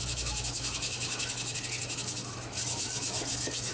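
Toothbrush scrubbing a toothpaste-coated silver ring: rapid back-and-forth bristle strokes, about eight a second, with a short break about two and a half seconds in.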